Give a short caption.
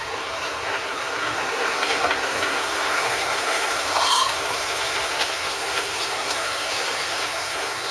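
Steady mechanical running noise of a ferry's engines.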